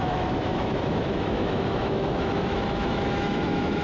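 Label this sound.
motorcycle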